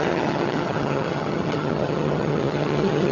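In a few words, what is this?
traffic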